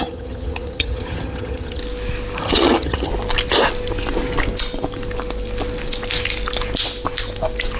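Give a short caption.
Close-miked eating of raw tiger prawns: wet chewing and crunching, with sharp crackles as the shells are pulled apart by hand and several louder sucking sounds scattered through. A faint steady hum runs underneath.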